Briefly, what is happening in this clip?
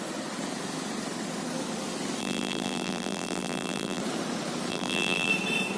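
Steady running and road noise of a moving two-wheeler on a wet road.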